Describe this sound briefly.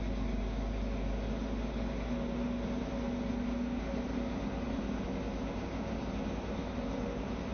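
Racing engine running steadily on an engine dynamometer, held just under 2,000 rpm on the dyno throttle, loud and even throughout.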